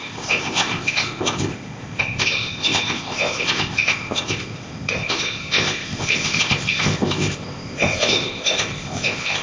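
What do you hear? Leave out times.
Automatic coffee-capsule filling and sealing machine running.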